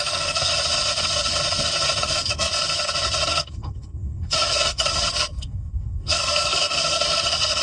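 Two-stroke chainsaw running at a steady high pitch under full throttle, cutting wood. The sound cuts out abruptly twice, for under a second each time, near the middle.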